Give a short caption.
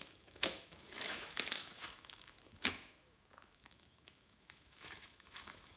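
Hands squeezing and kneading a large mound of clear glitter slime mixed with small beads and sequins, giving dense sticky crackling and popping. The sound comes in three runs of handling with two short pauses between them.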